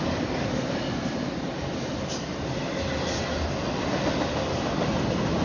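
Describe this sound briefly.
Double-stack intermodal freight train's well cars passing, steel wheels rolling steadily on the rails.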